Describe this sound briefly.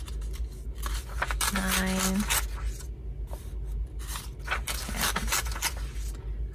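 Pages of a hardback book being turned one at a time, with short dry flicks and rustles of paper.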